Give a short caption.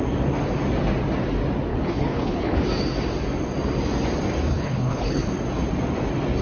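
R142-series New York subway cars running through the station, a loud steady rumble of wheels on rail.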